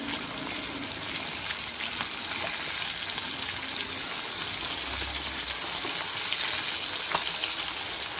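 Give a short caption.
Fish steaks frying in hot oil in a metal kadai on medium flame, a steady sizzle.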